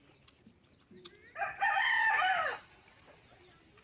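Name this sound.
rooster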